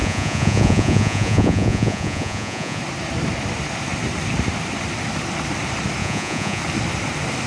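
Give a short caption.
Wind buffeting the microphone in low rumbling gusts, over a steady outdoor rushing noise.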